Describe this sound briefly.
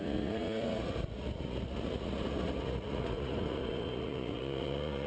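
KTM 125 SX two-stroke single-cylinder dirt bike engine revving up and down as it is ridden, its pitch rising and falling over and over.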